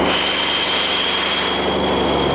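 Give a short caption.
Cummins ISX inline-six diesel engine running and being revved.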